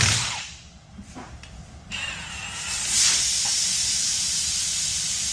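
A cordless power tool runs briefly on a wheel's lug nut, then a loud steady hiss sets in and holds.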